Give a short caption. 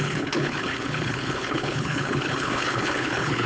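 Food processor motor running steadily while it minces cauliflower.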